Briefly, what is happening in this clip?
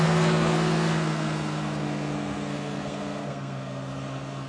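Off-road 4x4 engine running as the vehicle churns through mud close by.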